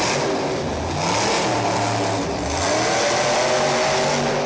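Monster truck's supercharged V8 revving up and down as the truck drives across the dirt floor, loud throughout.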